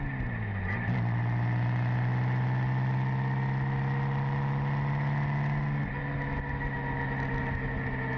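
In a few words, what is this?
car engine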